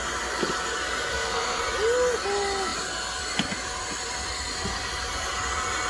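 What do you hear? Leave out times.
Voar Force B35 cordless stick vacuum's BLDC motor running steadily with a thin whine, sucking dust from a window track through its small brush nozzle.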